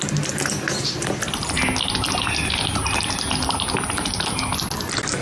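Thick curry gravy simmering in a kadai, faint irregular pops and ticks as bubbles burst at the surface.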